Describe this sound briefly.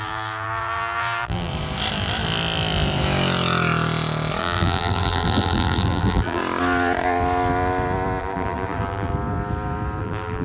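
Vintage racing motorcycles passing one after another on a race track in practice. Their engine notes climb again and again as the riders accelerate through the gears.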